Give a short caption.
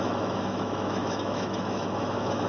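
Case International 495 tractor's diesel engine running steadily.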